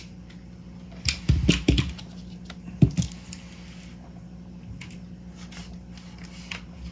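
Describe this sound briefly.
Scattered clicks, knocks and scrapes of metal air-rifle parts and a small screwdriver being handled while the air bottle is unscrewed from an AEA HP SS air rifle, over a steady low hum.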